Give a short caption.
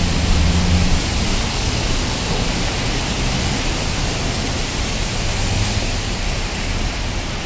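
Rainy city street: a steady hiss of rain and wet-road traffic.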